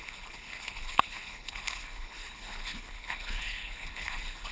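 Low muffled rumble with scuffing as mud-run participants crawl through dirt under wires, and one sharp knock about a second in.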